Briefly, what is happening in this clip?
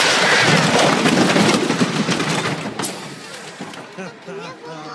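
Roller coaster ride noise: the train clatters rapidly along the track under a loud rushing noise.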